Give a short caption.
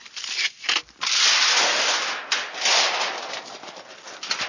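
Titanium wood-stove parts, a metal firebox and stovepipe, being handled over gravel.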